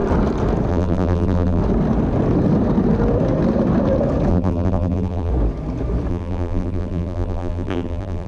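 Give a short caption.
LEGO trains rolling past on plastic LEGO track right beside the camera: a steady rumble and clatter of wheels on the track and switches.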